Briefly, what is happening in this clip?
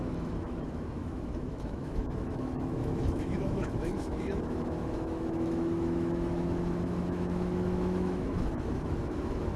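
Rally car engine heard from inside the cabin at full pace, its pitch climbing and dropping as it shifts up through the gears, over steady tyre and road noise.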